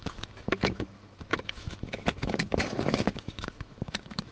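Handling noise: a run of irregular clicks and knocks with brief rustles, as the camera is moved about and a folded paper cabin air filter is handled.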